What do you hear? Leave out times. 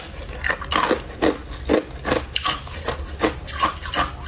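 Close-miked crunching of ice being bitten and chewed, many sharp crunches in quick, irregular succession.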